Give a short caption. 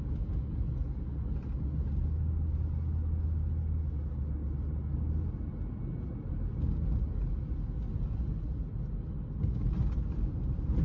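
Car interior: a low rumble of engine and tyres.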